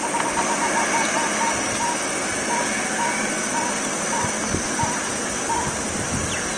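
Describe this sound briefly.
Steady high-pitched insect chorus.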